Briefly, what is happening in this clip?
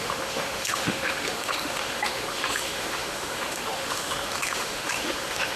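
Close-up eating sounds: wet chewing and lip smacks, with scattered small clicks and taps as food is picked up by hand from plates. A faint steady hum runs underneath.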